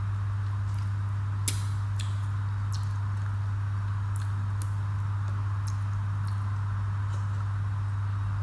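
Eating by hand from crockery: a few faint clicks of fingers on a ceramic plate, then near the end one sharper clink against a small bowl. A steady low hum runs underneath.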